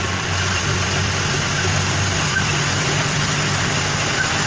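Ashok Leyland Ecomet truck's diesel engine running steadily while driving, with road noise, heard from inside the cab, and a few light clicks.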